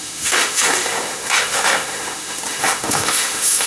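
A few faint, scattered clicks and taps from kittens playing with a plastic ball-in-track toy on a hard floor, the sharpest about half a second in; otherwise near silence.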